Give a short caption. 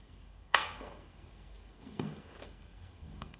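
Slime ingredients being handled in a glass dish. First a small tin and a metal spoon click and scrape in scattered short strokes.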